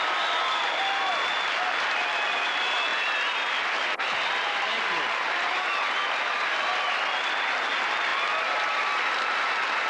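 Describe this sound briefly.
Large audience applauding and cheering, with shouts and whistles throughout.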